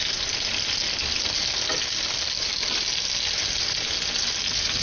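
Egg-battered chicken cutlets sizzling in olive oil in a skillet, with a steady hiss. A fork and spatula click faintly against the pan a couple of times.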